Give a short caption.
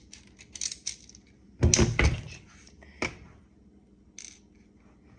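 Clicks and knocks from a plastic BB pistol being handled.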